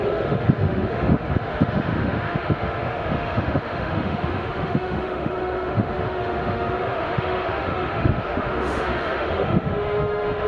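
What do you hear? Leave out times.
Boeing 747 freighter's four jet engines running at high power before takeoff: a loud, steady rumble with a held whine.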